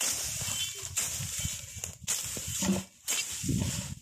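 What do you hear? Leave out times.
Machete chopping through dry grass and weeds close to the ground.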